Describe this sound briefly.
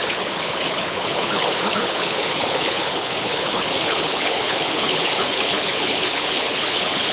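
Shallow river running over stones and gravel: a steady rush of water.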